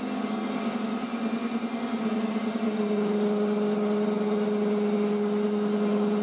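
Metal lathe turning a steel shaft, a loud steady drone with a second, higher tone joining about two and a half seconds in. The cutting tool is chattering on the slightly out-of-balance workpiece, the kind of hammering that leaves a rough finish and quickly ruins the insert.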